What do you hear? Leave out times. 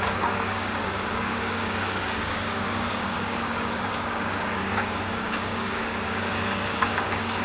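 Ponsse Buffalo Alpine forestry forwarder's diesel engine running at a steady pitch while its hydraulic crane swings out and the grapple reaches for a log.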